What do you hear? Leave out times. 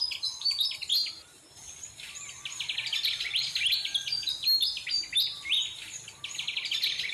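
Birds chirping in repeated bouts of rapid, high twittering.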